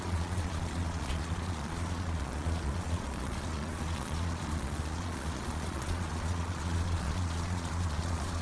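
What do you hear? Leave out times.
Lawn water sprinkler spraying, its water pattering steadily on the ground like rain, over a steady low rumble.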